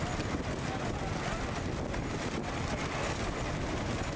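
Steady wind rumble on the microphone mixed with the noise of running motor vehicles, even and unbroken throughout.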